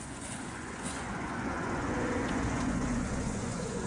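Traffic noise from a car passing on a nearby road: a steady rush that grows louder over the first three seconds or so.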